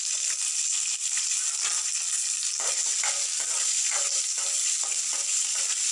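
Whole spices, dried red chillies, garlic and shallots sizzling in a little hot oil in a metal kadai, with a metal spoon scraping and stirring them against the pan from about one and a half seconds in.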